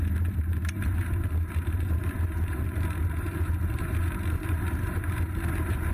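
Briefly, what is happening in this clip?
Steady low rumble of wind and road vibration picked up by a GoPro camera mounted on a moving bicycle's seat post, with many small ticks and rattles.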